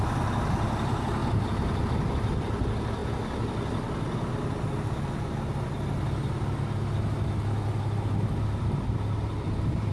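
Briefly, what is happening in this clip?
1989 Mack fire engine's diesel engine idling steadily.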